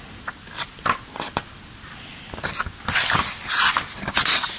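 Pages of a softcover comic book being flipped and handled, the paper rustling and snapping. A few sharp page-flicks come in the first two seconds, and the rustling grows denser in the second half.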